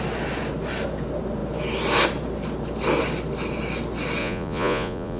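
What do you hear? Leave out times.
A person slurping instant ramen noodles from chopsticks: a series of short airy slurps.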